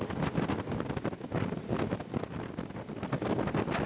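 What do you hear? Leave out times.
Wind buffeting the microphone aboard a speedboat running fast, over the rush of water and spray along the hull.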